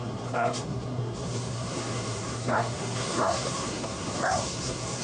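A dog barking: four short single barks spread over a few seconds, over a steady low hum and hiss.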